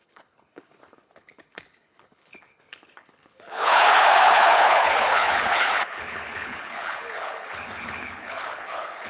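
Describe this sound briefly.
Table tennis rallies: the ball clicking back and forth between bats and table in a large hall. Three bursts of crowd cheering come after won points, each cut off sharply.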